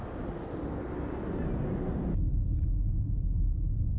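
Roadside traffic noise with cars passing. About two-thirds of the way in it cuts off suddenly to the low, steady rumble of a car cabin on the move.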